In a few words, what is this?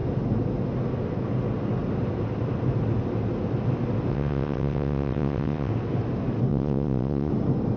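wind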